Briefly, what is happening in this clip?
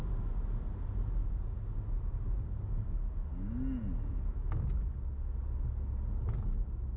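Car being driven on a city road: a steady, loud low rumble of engine and tyre noise with a few faint clicks.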